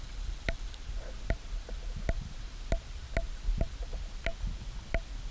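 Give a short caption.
About eight sharp, irregularly spaced clicks underwater, some with a brief ring, over a steady low underwater rumble.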